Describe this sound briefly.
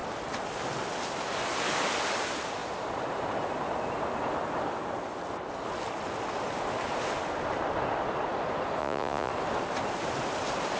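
Rough sea surf breaking on the shore: a steady wash of water with about four louder surges as waves break, and wind.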